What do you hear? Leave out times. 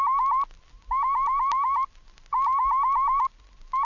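Warble-tone test signal played from a stereo test LP.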